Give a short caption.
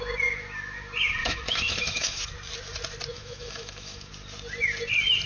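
A female great tit arriving in a wooden nest box: wing flutters and a few sharp clicks of claws on wood, with short high chirping calls.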